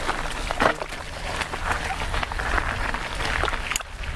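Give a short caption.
Cross-country mountain bike ridden over loose, rocky desert trail: tyres crunching on gravel and the bike rattling over stones, with a steady wind rumble on the camera microphone.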